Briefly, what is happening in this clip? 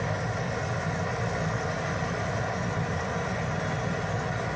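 Potato sticks deep-frying in a large iron wok of bubbling oil, under a loud, steady low rumble that does not change.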